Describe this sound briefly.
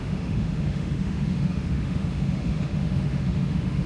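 Steady low cabin rumble of an Airbus A380-800 taxiing on the ground, heard from inside the passenger cabin.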